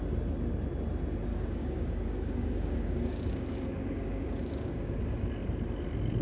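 Diesel railcar's engine rumbling steadily as it runs past, with a few heavy knocks near the end.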